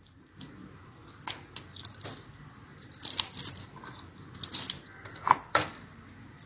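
Green chillies snapped in two by hand and dropped into a stainless-steel mixer-grinder jar: a scattering of short, sharp snaps and light clicks as the pieces break and land on the steel and the blades.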